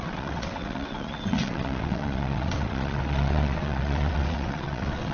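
Landini DT85 4WD tractor's diesel engine running steadily under load as the tractor's front blade pushes a heap of limestone, with a few sharp knocks about a half, one and a half and two and a half seconds in.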